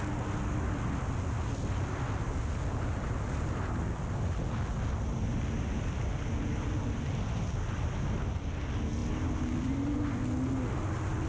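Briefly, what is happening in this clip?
Snowmobile engine running steadily at trail speed, its pitch wavering slightly up and down, with wind rushing over the microphone.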